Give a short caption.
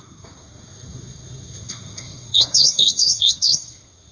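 Cinereous tit (gelatik wingko) singing in five short bursts of rapid, repeated high notes.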